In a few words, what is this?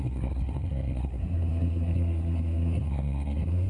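car engine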